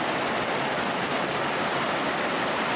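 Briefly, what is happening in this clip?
Stream water rushing steadily over rocks in a shallow, tumbling flow.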